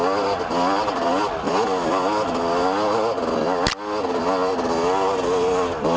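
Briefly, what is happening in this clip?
Yamaha YZ250 two-stroke engine being ridden hard, its pitch rising and falling constantly as the throttle is worked and gears change.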